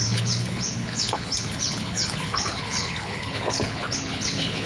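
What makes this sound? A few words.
bird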